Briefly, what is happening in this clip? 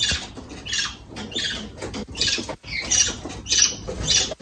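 Budgerigars chirping and chattering.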